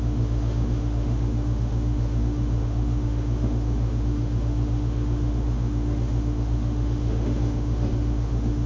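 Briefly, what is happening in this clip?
A steady, unchanging low mechanical hum with a few fixed tones, from a running motor or machine.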